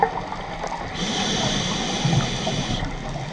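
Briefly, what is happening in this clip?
Scuba regulator breathing heard underwater: a bubbling, gurgling rush of exhaled air.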